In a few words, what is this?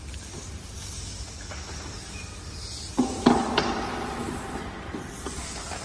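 clatter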